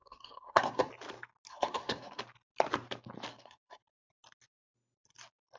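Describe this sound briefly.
Close-miked chewing and crunching of powdery freezer frost and crushed ice.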